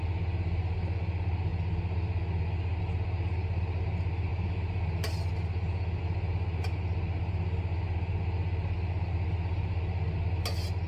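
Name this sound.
spoon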